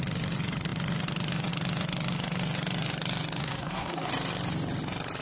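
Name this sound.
boat engine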